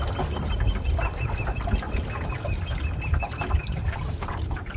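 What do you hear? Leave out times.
Water sloshing and trickling along the hull of a small boat under way, with a steady low rumble of wind on the microphone.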